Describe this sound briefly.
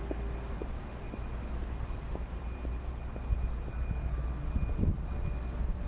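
Steady low rumble of outdoor pedestrian-square ambience, with wind buffeting the microphone, and a faint steady high whine throughout.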